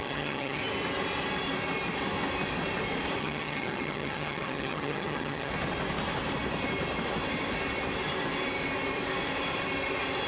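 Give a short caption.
Norfolk Southern coal hopper cars rolling past at close range: a loud, steady rumble of wheels on rail with several high, steady ringing tones over it.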